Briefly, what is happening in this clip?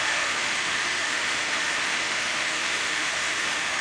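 A few clicks.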